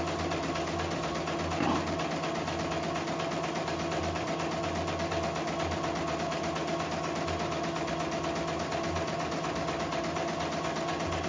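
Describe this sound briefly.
CNY E900 computerized embroidery machine stitching a design in steady operation, running smoothly without trouble.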